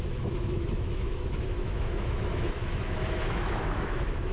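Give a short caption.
Wind rushing over a GoPro's microphone while cycling, a steady low rumble with a constant hum underneath.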